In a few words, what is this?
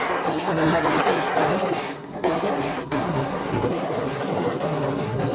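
gunfire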